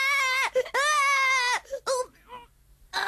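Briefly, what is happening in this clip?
A young boy's voice wailing loudly in three long cries that fall in pitch, with a few short sobs between them: a put-on crying fit, faked to get his way.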